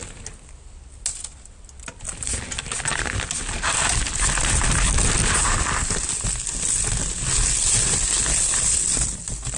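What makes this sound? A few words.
bike tyres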